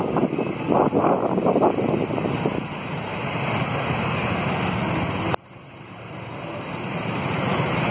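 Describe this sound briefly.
Wind buffeting the microphone over the steady noise of street traffic and motorbike engines.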